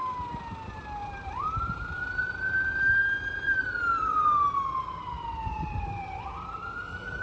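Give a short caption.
Emergency vehicle siren wailing.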